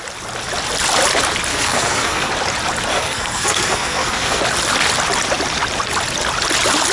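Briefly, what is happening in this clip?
Small waves lapping and washing onto a pebbly Lake Ontario beach.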